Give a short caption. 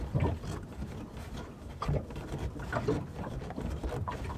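Irregular knocks, clicks and short squeaks of hands working at a fuel filter bowl and its housing in a boat's engine compartment.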